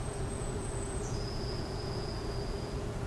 Scharnhorststraße, Berlin, Германия - 3rd Floor Living Room
Sunny morning of February 2020. 3rd Floor. Living room. Berlinale period of time.
Recorded on Zoom H5 built-in X/Y stereo microphone.
Deutschland, 22 February 2020